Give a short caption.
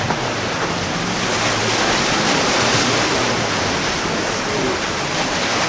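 Crashing surf and wind over the low drone of a catamaran's outboard engines.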